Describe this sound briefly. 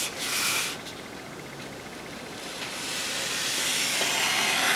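Infusible ink transfer sheet being handled on a plastic cutting mat: rustling, rubbing and sliding, with many small taps and clicks.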